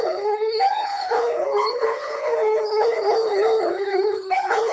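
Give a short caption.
Several dogs, a Rhodesian Ridgeback among them, howling together as a pack: long overlapping howls at different pitches, held and wavering, without a break.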